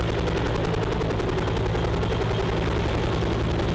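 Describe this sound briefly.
Bell UH-1 Iroquois "Huey" helicopter flying close, loud and steady: the rapid slapping of its two-bladed main rotor over the constant drone of its engine.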